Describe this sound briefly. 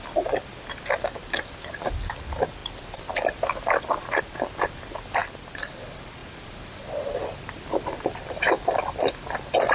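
Close-miked biting and chewing of wide, chewy Chinese starch noodles (bunmoja).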